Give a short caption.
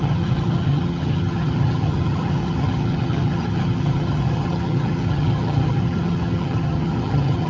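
Chevrolet Camaro ZL1's supercharged 6.2-litre V8 idling steadily.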